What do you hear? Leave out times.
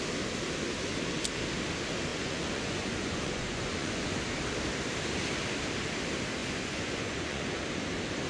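Surf breaking and washing up a sandy beach, mixed with wind: a steady rushing noise.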